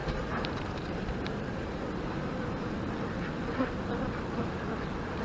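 Honey bees buzzing in an open hive box, a faint steady hum with a few small ticks.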